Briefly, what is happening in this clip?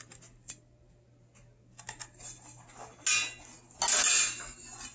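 A stainless steel bench scraper pressing down through pastry dough onto a silicone mat, making faint short clicks. Later come several much louder metal clatters and scrapes.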